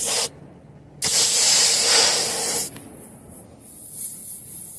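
Compressed air hissing from a truck tyre's valve stem as a dial tyre-pressure gauge's chuck is pressed on. There is a short hiss at the start, then a longer one of about a second and a half beginning about a second in. A single sharp click comes near the end.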